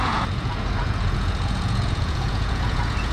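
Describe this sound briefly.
Road traffic: cars driving past on the road, a steady rumble of engines and tyres.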